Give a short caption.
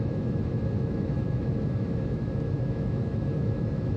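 Jet engine noise heard inside an airliner's cabin during the climb: a steady deep rumble with a faint steady whine above it.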